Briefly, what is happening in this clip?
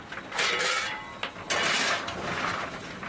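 Fireman hand-firing the coal-burning 1924 Baldwin 2-10-0 Decapod No. 90: a steel scoop scraping into coal and clanking against the firebox door opening in irregular strokes.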